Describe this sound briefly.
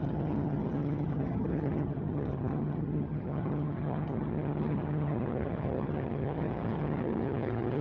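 F-16 fighter jet's General Electric F110 turbofan, a loud continuous jet noise.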